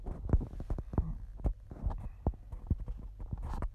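Irregular light taps and clicks, about eight of them unevenly spaced, the loudest about half a second in, from fingertips tapping and handling a smartphone's touchscreen.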